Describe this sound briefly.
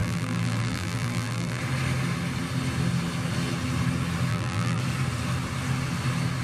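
Twin-turboprop ATR airliner running on the ground, a steady propeller drone with a low hum.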